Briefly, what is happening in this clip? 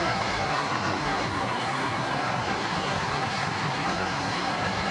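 Fire engine's engine running steadily while pumping, a constant drone.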